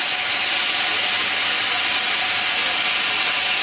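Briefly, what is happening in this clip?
Steady loud hiss and roar on the footplate of an 1898 Blanc-Misseron steam locomotive, from its fire and steam.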